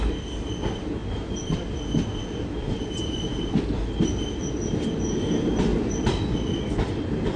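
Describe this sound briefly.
Ranikhet Express passenger train running on the rails: a steady low rumble with scattered clicks of the wheels over rail joints, and a high wheel squeal that comes and goes.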